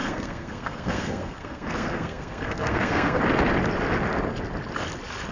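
Choppy waves slapping and splashing against the hull of a Hobie Pro kayak, with wind buffeting the microphone. The noise comes in surges, loudest about three seconds in.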